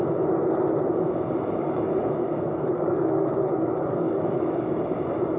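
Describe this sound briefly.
Rotax engine of a light tailwheel aircraft running steadily, a constant drone.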